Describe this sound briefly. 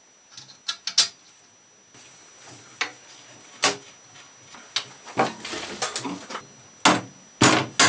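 Hammer blows driving new wooden handles onto a wheelbarrow's steel frame.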